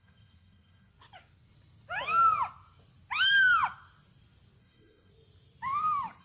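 A month-old kitten meowing three times, each call rising then falling in pitch; the second is the loudest and the last is shorter. A faint short squeak comes just before the first.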